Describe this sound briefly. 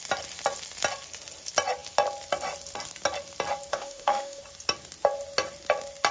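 Chopped garlic sizzling in hot oil in a frying pan.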